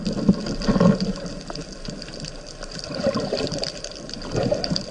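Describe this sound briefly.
Water sloshing and bubbling against an underwater camera housing.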